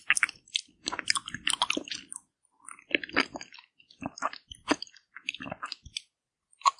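Close-miked biting and chewing of a caramel ice cream bar: the frozen coating crackles and crunches in short clusters of clicks, with brief pauses between bites and a longer quiet gap about three quarters of the way through.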